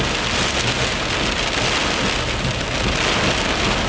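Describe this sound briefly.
Very heavy, wind-driven rain pelting a vehicle's roof and windshield, heard from inside as a steady, dense hiss.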